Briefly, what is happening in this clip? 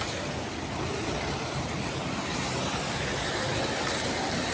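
Diesel engine of a Mercedes-Benz heavy prime mover running steadily as it tows a loaded multi-axle low-loader trailer slowly past, a constant low rumble mixed with tyre and road noise.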